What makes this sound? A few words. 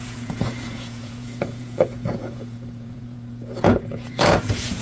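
tabletop knock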